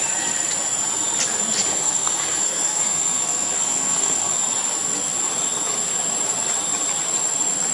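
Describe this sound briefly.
Insects chirring in a steady, high-pitched chorus.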